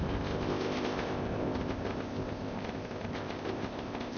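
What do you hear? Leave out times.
Aerial firework shells bursting in a rapid barrage, the bangs so close together that they merge into a continuous rumble with crackle.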